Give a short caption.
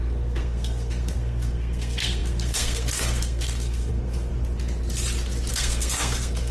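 Foil wrappers of Panini Hoops basketball card packs being torn open and crinkled by hand, in scattered short rips and rustles over a steady low hum.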